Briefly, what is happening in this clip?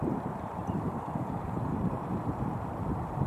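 Wind buffeting the camera's microphone.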